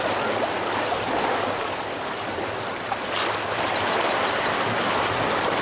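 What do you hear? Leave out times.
Sea surf washing and breaking against shoreline rocks.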